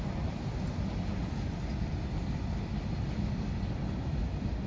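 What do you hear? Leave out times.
Empty freight train of covered goods wagons rolling past at close range: a loud, steady rumble of steel wheels on the rails.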